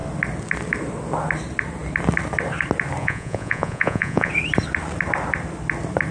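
Smartphone on-screen keyboard key-press sounds: about two dozen short, high-pitched ticks at an uneven typing pace, one for each letter typed.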